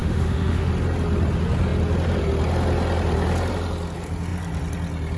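Ford 8N tractor's four-cylinder engine running steadily as the tractor drives along, a little quieter from about three and a half seconds in.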